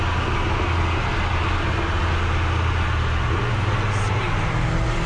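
Steady engine drone with tyre and wind noise, heard from inside a car's cabin cruising at highway speed, with a turbocharged Mazdaspeed3 running alongside.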